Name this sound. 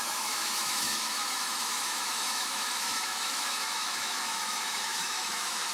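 steam locomotive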